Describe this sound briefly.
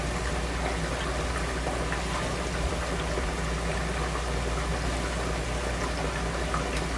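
Breaded chicken slices deep-frying in a large pot of hot oil: steady sizzling and bubbling, dotted with many small crackles, over a low steady hum.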